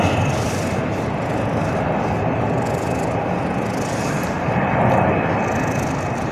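A contented cat purring close to the microphone as a steady low rumble while it is brushed with a nekojasuri, with the faint rasp of the brush strokes through its fur every second or so.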